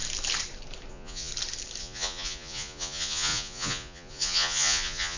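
Crinkling and rustling of a trading-card pack wrapper being opened and cards being handled, with scattered light clicks and a louder crinkle about four and a half seconds in.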